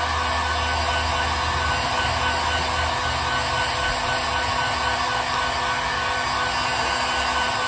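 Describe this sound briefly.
Hot-air blower running steadily, drying freshly airbrushed water-based paint on a crankbait so it can be heat set.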